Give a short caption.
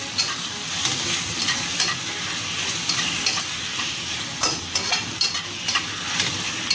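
Chopped tomato, chilies, shallots, garlic and ginger sizzling as they are stir-fried in a wok, with a spatula clicking and scraping against the pan.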